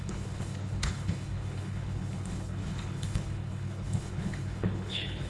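A few scattered sharp clicks of computer keys and a mouse, the first and loudest right at the start, over a steady low hum.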